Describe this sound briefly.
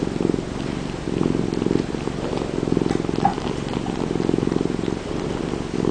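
Domestic cat purring steadily.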